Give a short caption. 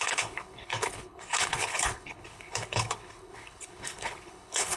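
Plastic packing wrap being pulled open and crinkled by hand, with irregular sharp crackles and rustles.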